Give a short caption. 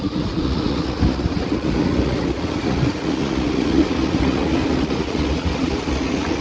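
Bus engine running steadily.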